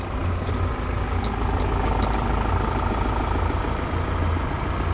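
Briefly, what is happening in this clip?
Ford Ranger pickup truck driving slowly onto grass and pulling up, its engine running under a steady low hum with tyre and road noise.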